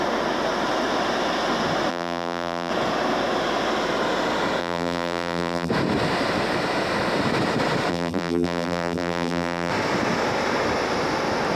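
Steady wind noise on the microphone, with a cluster of short knocks and bumps from about halfway through, lasting three or four seconds.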